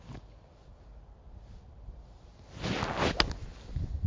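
Golf iron shot: after a quiet address, a short swish of the swing builds about three seconds in and ends in one sharp click as the clubface strikes the ball.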